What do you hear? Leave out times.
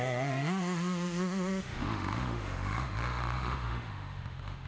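Yamaha YZ125 two-stroke motocross bike engine revving hard and easing off again and again, its pitch climbing and dropping with the throttle and gear changes as the bike rides the dirt track.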